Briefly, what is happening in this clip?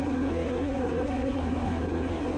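Piston engine and propeller of a light training aircraft running at a steady power setting, a loud continuous drone.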